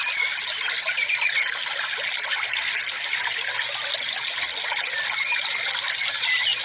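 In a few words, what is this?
running water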